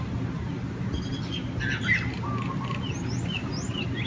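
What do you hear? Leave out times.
Several small birds chirping.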